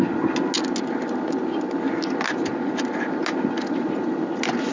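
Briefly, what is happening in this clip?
Scattered small clicks and taps of a model locomotive's motor chassis and its wires being handled.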